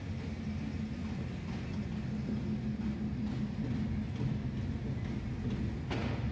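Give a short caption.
Steady low rumble of a car's engine and tyres heard from inside the cabin while driving slowly in traffic.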